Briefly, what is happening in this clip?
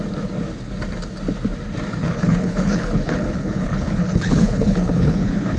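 Steady low hum and rushing noise of a rig travelling along a snowy trail behind a pulling dog team.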